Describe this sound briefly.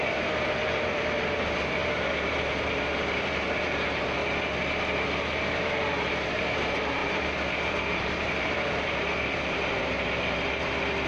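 Truck engine running steadily, heard from inside the cab along with road noise.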